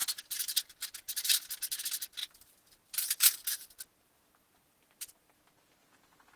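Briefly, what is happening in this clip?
Scraping and rubbing noise from hand work on a car's rusty front-end metal. It comes in three long, hissy stretches, separated by gaps with a few clicks.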